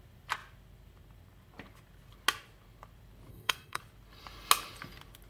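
Plastic multimeter case and circuit board handled by hand as the board is pressed back into the case: a few sharp clicks and taps spread apart, the loudest near the end.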